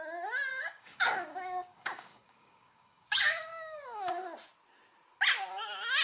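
A dog vocalizing in a run of about five whining calls that bend up and down in pitch, with short pauses between; the loudest, about three seconds in, slides down in pitch.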